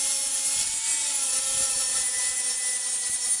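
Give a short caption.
Electric angle grinder running at speed.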